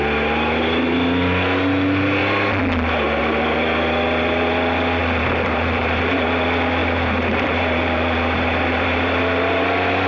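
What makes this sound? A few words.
motorcycle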